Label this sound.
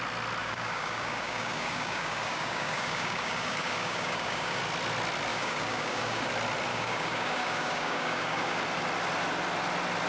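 tractor engine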